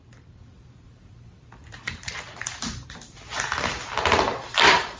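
Paper pages of a hardcover picture book rustling as a page is turned, starting about two seconds in, with one sharp flap of the page near the end.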